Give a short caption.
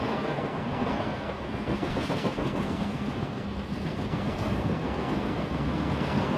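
Train rolling past, its car wheels clacking over the rail joints in a steady run of clicks and rumble.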